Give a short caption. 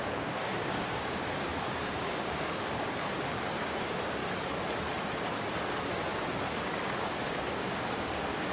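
Steady, unbroken rush of water, like water pouring over a weir into white water.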